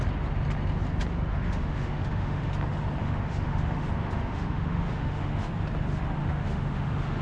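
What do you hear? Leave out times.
Street ambience: a steady low rumble of road traffic, with the walker's footsteps ticking on paving throughout.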